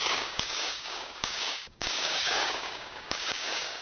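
Shotgun shots fired at flying wood pigeons: four sharp reports in quick succession, each trailing off in a long echo.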